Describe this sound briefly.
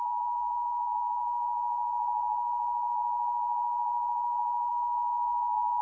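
Emergency Alert System tones played through a television: three short bursts of the screeching SAME data header.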